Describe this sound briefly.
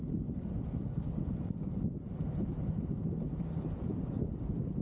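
Wind buffeting a camera microphone mounted on the roof of a moving pickup truck, over the low rumble of the truck running.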